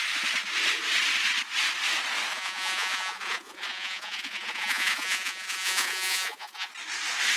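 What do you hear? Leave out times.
Skin rubbing against skin.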